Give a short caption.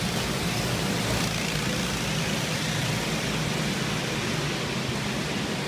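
Several go-karts running laps around an indoor track, their engines making a steady, continuous noise that carries evenly through the whole stretch.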